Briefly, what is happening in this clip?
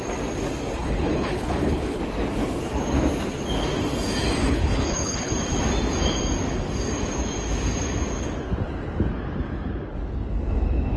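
R142-series New York subway cars running through the station, a loud steady rumble of wheels on rail.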